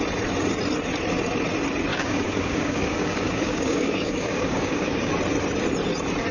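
Bench drill press running and boring holes in small wooden blocks: a steady machine noise with a few faint clicks.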